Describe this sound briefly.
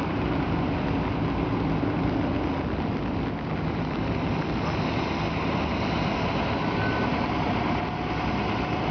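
Steady diesel engine running on a heavy tow truck as it tows a trolley bus, under a broad, even hiss.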